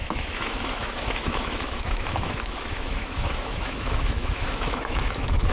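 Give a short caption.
Mountain bike descending dry, loose dirt singletrack: wind buffeting the camera microphone over the rumble and crunch of the tyres on the trail, with a few short rattles and clicks from the bike.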